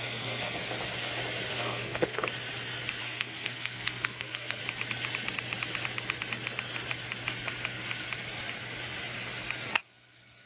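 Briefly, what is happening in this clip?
Motorized toy train running: a steady small-motor whir with rapid, even clicking from its gears and wheels on the track.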